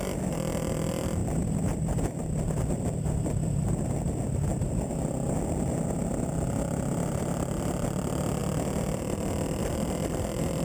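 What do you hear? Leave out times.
Kawasaki ER-5's parallel-twin engine running loud through a short Delkevic Mini 8-inch slip-on exhaust while riding.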